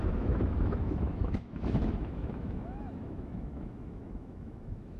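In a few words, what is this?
fireworks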